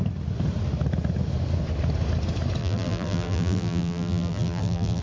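Motorcycle engine running steadily at low revs, a low, uneven pulsing beat with no revving.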